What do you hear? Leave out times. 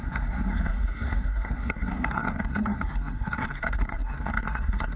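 Engine of an off-road vehicle running steadily while it crawls over a rocky trail, heard as a constant low rumble.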